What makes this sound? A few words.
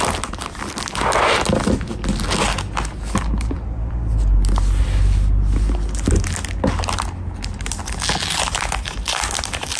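packaging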